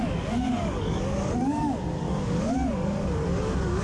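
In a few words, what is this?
truck engine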